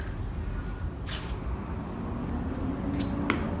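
Sports tape being handled for foot taping: a short rustling burst about a second in and a couple of faint clicks near the end, over a steady low room hum.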